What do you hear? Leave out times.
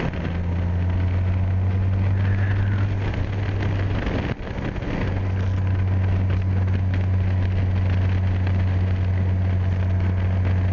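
Honda Gold Wing touring motorcycle cruising down a two-lane road: a steady low engine hum under rushing wind.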